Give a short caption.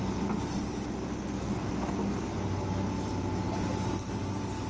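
Diesel engines of a Caterpillar D5K crawler bulldozer and a crawler excavator running steadily under working load, a continuous drone with a steady whine over it.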